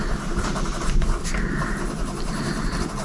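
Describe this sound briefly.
White Caran d'Ache Luminance coloured pencil scratching faintly on paper in short repeated strokes, blending white into coloured pencil layers.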